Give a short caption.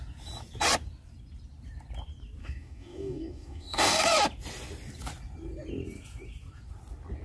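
Power drill driving screws in short bursts.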